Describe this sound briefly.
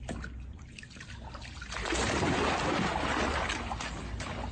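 Swimming-pool water splashing as a dog goes into the pool.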